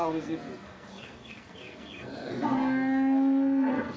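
A cow mooing once: a single long, steady call that begins about two and a half seconds in.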